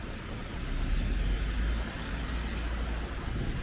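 City street traffic: a low rumble of passing cars, loudest about a second in, with a small bird giving short high chirps about once a second.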